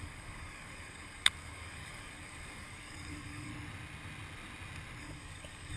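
Mountain bike tyres rolling on wet tarmac with wind on a helmet-mounted camera's microphone, a low steady noise. One sharp click about one and a half seconds in.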